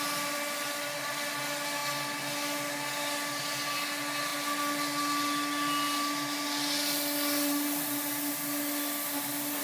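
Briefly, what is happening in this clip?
Large gantry CNC router spindle cutting a board, a steady whine holding several even pitches.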